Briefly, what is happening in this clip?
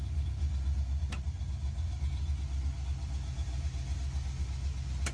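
The 1988 Mustang GT's 302 (5.0 L) small-block Ford V8, fitted with a Trick Flow Trackmax cam, long-tube headers and Mac mufflers, idling with a steady deep rumble.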